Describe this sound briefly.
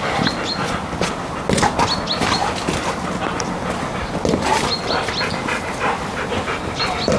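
Rottweiler panting with its tongue out.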